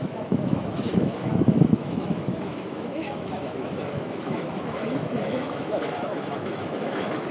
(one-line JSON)
{"title": "Castro, San Francisco, CA, USA - Sunday afternoon @ Castro and 16th.", "date": "2012-09-30 16:26:00", "description": "At the corner of Castro and 16th is a colorful hangout. Outside seating for Twin Peaks bar, and nudists congregate to socialize in the flamboyant Castro neighborhood.", "latitude": "37.76", "longitude": "-122.44", "altitude": "48", "timezone": "America/Los_Angeles"}